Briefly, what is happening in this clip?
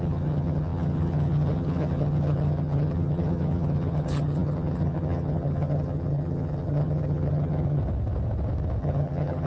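A motorcycle on the move, heard from a camera mounted on the bike: a loud, steady low rumble of engine, road and wind on the microphone. A few short clicks are scattered through it.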